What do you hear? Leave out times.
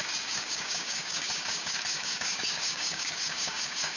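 Small model horizontal steam engine running fast, its exhaust a rapid, even stream of hissing puffs.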